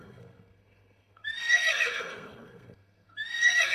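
A horse whinnying twice, each call about a second and a half long with a quavering pitch that trails off.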